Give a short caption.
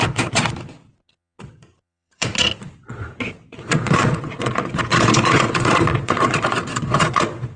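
Freezer frost and ice crunching and crackling as it is pressed and broken up by hand in a glass bowl. It comes in four bouts of dense crackling with short pauses between.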